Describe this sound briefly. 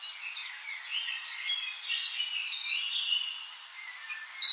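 Several songbirds singing, with overlapping chirps, whistles and trills.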